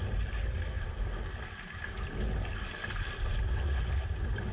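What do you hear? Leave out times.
A sea kayak under way on choppy water, with wind rumbling on the action camera's microphone.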